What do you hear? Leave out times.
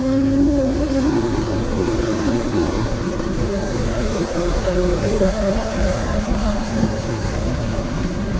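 BMW GS motorcycle engine under way.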